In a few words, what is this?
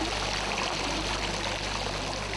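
fountain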